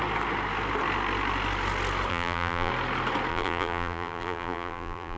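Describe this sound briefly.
Hyster forklift's engine running as it is driven and turned, its speed rising and falling several times.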